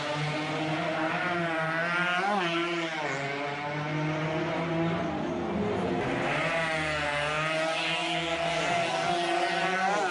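Motorcycle engines revving repeatedly, their pitch rising and falling several times over a steady drone.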